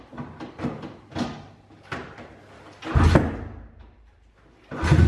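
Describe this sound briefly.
A pitbike engine being kick-started.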